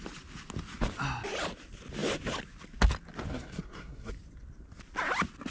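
A zipper pulled open in several short strokes, with rustling of gear as a pack is unpacked.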